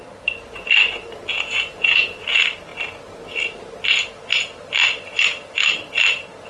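Light metallic clicks, about two a second, each with the same short ringing note, as the armature of a dismantled hand blender motor is worked by hand inside its stator.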